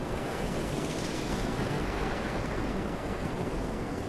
Cox's bazar is known for it's very long sea beach. This recording was made on a summer afternoon on the beach. There was no one around, it was totally empty. So you get to hear the Bay of Bengal without any interruption.